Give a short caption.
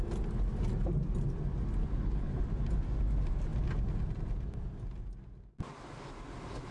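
Vehicle driving a dirt road, heard from inside the cab: loud rumble of tyres and engine with crackle from the road surface, broken several times by short dropouts.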